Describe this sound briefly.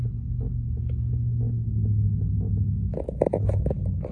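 A low, steady hum inside a car cabin.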